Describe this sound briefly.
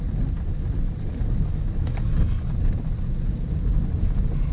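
Range Rover Sport driving slowly on a gravel road, heard from inside the cabin: a steady low rumble of engine and tyres on gravel.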